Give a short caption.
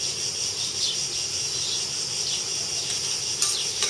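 Metal spoon stirring and clicking against a steel sauté pan of olive oil, with a light sizzle, over a steady high drone of cicadas.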